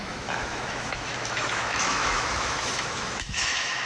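Ice-rink practice sounds: a steady low hum and the hiss of skates on ice, broken by several sharp cracks of pucks and sticks, the loudest a little before the end. Near the end a goalie's skates and pads scrape across the ice as he pushes from post to post.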